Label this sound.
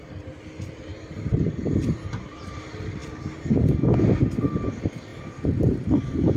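reversing alarm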